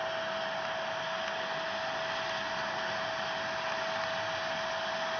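Parked Boeing 777's turbine running steadily: an even rushing hiss with one steady whining tone through it.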